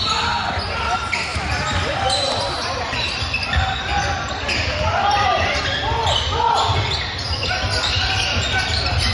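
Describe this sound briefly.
A basketball bouncing on a hardwood gym floor amid spectators' chatter in a large gym.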